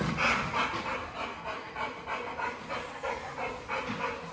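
A dog panting close by in quick, even breaths, about two or three a second.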